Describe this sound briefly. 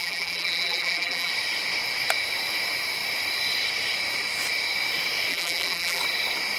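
Steady chorus of night insects: several unbroken high-pitched trills, one of them pulsing.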